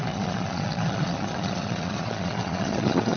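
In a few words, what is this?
car engine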